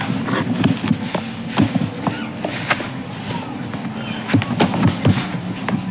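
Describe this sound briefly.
Irregular light knocks and clicks from a pen and fingers handling a paper notebook close to the microphone, over a low steady hum.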